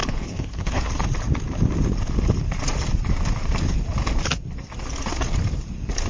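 Mountain bike descending a rocky dirt trail: tyres crunching over stones and the bike rattling with irregular knocks, over a constant low rumble of wind on the microphone.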